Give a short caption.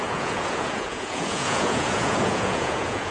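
Sea surf.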